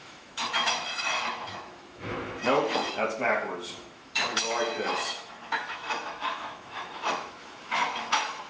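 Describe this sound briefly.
Small steel hardware (a bolt and washers) clinking and ringing against the steel track brace as it is handled and fitted, in a series of irregular metallic clinks and taps.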